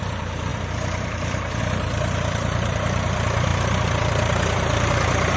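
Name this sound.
tractor engine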